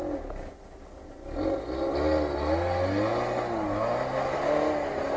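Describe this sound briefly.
Lada Niva's engine revving up and down in repeated long surges under heavy load as the car climbs a rutted snow slope.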